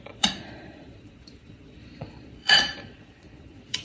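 A serving ladle clinking against ceramic bowls as soup is dished out: a light clink about half a second in and a sharper, louder clink near three seconds, with near quiet between.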